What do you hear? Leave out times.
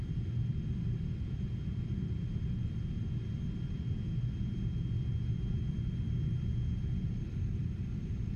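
Steady low rumble of a Boeing 777's jet engines and airflow heard inside the passenger cabin on the approach to landing, with a faint high steady whine running through it.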